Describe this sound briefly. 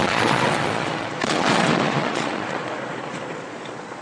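Aerial firework shells bursting in a night display.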